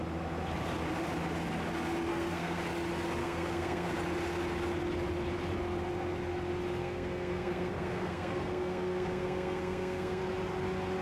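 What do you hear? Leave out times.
JR 185 series electric train's MT54 traction motors growling under the car floor while running, their whine rising slowly in pitch as the train gathers speed, over steady rail and wheel rumble.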